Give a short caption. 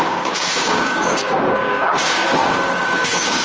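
Forge shop noise from an induction bar-heating and forging line: continuous metallic clatter and knocking with hiss, over a steady high whine.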